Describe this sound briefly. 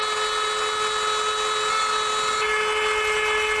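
CNC engraving spindle with a 1.5 mm four-flute carbide end mill cutting lettering into an aluminium plate: a steady high-pitched whine over a hiss, dipping briefly in pitch a couple of times.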